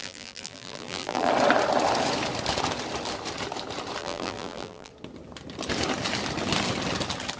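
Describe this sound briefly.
Pre-popped popcorn poured from plastic bags into a plastic container: a dense rattling rustle of kernels tumbling in, with the bags crinkling.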